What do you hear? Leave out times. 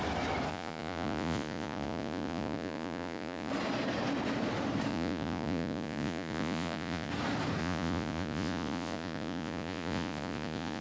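BNSF double-stack intermodal freight train headed by GE diesel locomotives, growing steadily louder as it approaches.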